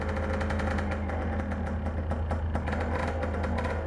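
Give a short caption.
1978 Suzuki PE 175's single-cylinder two-stroke engine idling steadily while it warms up after a cold start.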